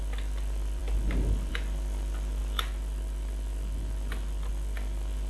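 Computer keyboard keys being pressed one at a time as a password is typed: a few faint, separate clicks at uneven intervals over a steady low electrical hum.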